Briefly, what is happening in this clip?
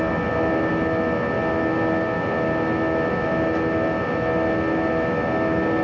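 Airliner engines heard from inside the passenger cabin during the climb after takeoff.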